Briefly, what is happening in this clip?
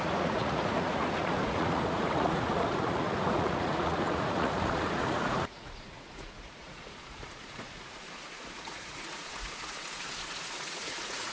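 Shallow mountain stream running over stones and pebbles, a steady rush of water.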